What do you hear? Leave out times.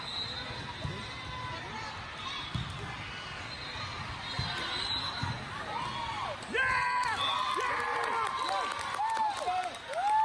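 Indoor volleyball play: the ball being served and struck, with players' and spectators' voices calling out.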